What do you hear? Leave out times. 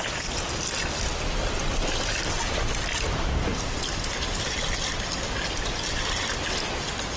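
Water pouring in a thin stream from a plastic jerry can's spout and splashing into dry concrete mix packed in a wooden form.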